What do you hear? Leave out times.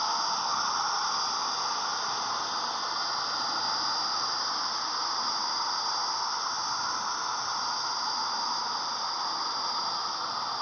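RexBeti 700-watt HVLP electric paint sprayer running steadily while spraying paint: a high motor whine over a rush of air.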